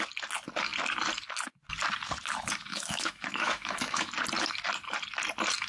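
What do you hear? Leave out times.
Close-miked ASMR eating sounds of a person chewing lobster meat: a rapid, irregular run of short wet clicks.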